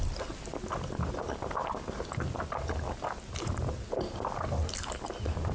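Close-miked eating sounds of a person slurping and chewing creamy, buttery pasta noodles: a dense run of wet smacks and sucking clicks, with one louder smack about four seconds in.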